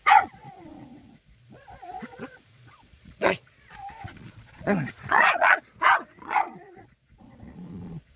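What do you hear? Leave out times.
German hunting terrier (Jagdterrier) barking and yipping in short bouts while working a fox earth, mixed with sharp scratching and clicking sounds.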